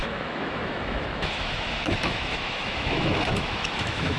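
Steady rush of a fast-flowing river, with footsteps, brush rustling and a few sharp knocks as a plastic kayak and paddle are carried down a rocky path. The knocks come about two seconds in and again around three and a half seconds.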